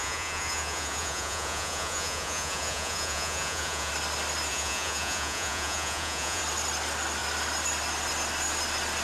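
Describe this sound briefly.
Water-well drilling rig running hard with a steady, loud low drone, under a continuous rushing noise of water blowing out of the borehole casing as the well is struck and flushed.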